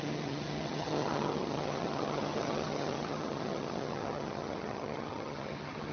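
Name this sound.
ocean waves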